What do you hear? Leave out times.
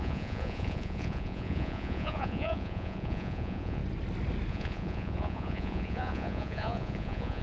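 Steady low rumble of wind on the microphone and sea water around an outrigger fishing boat, with scattered shouts from the fishermen working the net.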